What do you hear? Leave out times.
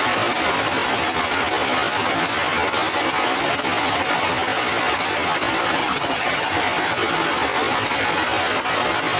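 Kacer air nestlings begging from the nest.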